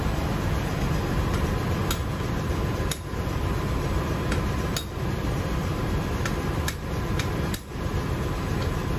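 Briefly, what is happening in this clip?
Hand hammer striking a steel drift to knock apart a MAN B&W slide-type fuel valve held in a bench vise.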